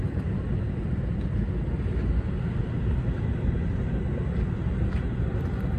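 Steady low rumble of outdoor city ambience with a faint hiss above it; no single event stands out.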